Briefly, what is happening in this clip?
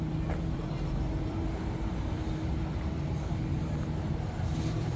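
Busy city street at night: a steady low hum of vehicle engines from nearby traffic.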